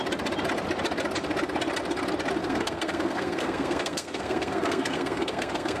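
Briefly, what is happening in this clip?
Engine of an early Best Sixty crawler tractor running steadily.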